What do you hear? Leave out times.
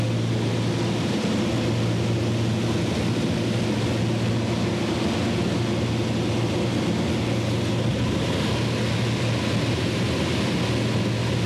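A Beechcraft Baron's twin piston engines and propellers give a loud, steady drone heard from inside the cabin in cruise flight.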